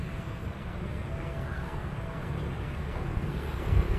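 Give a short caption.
Town street ambience: distant motorcycle and car traffic under wind rumbling on the microphone.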